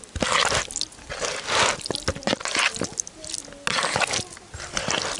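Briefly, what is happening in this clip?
A spoon mixing thick minced-meat gravy into diced boiled potatoes in a bowl: repeated wet squelching and scraping strokes.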